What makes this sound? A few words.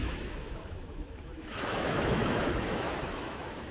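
ocean waves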